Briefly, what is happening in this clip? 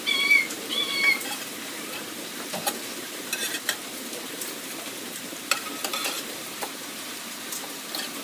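Bread toasting in a stone-coated nonstick grill pan with a faint steady sizzle, while a slotted metal spatula clicks and scrapes against the pan as the slices are turned and stacked.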